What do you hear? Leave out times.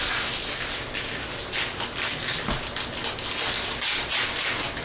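Chrome soccer trading cards being flicked and slid through by hand from a freshly opened stack: soft papery swishes and ticks at irregular intervals.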